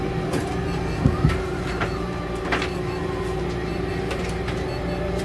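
Steady electrical hum of veterinary therapy equipment, with a few soft clicks and knocks, the sharpest about a second in.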